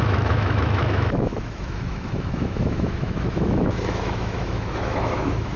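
Case backhoe loader's diesel engine running loudly close by. About one and a half seconds in, the sound changes suddenly to a quieter mix of engine sound and wind on the microphone.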